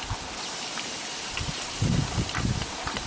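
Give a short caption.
Warthogs at a waterhole.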